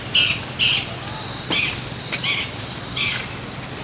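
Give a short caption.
Insects trilling outdoors in a steady, high, thin drone.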